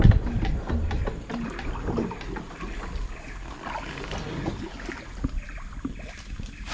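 Small wooden boat drifting on a river, water lapping against the hull with scattered small knocks. A short, loud swish comes near the end.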